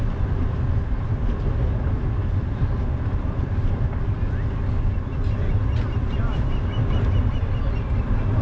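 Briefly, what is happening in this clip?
Steady low wind noise buffeting an action camera's microphone while cycling.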